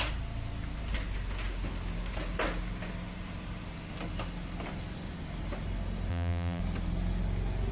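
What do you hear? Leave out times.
A Ferrari's engine running at a steady fast idle inside an enclosed trailer, revved in two short blips.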